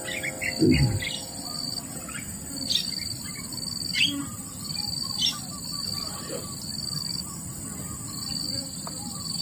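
Tropical forest ambience: insects droning steadily, with a high note pulsing over and over. Short bird chirps come through a few times.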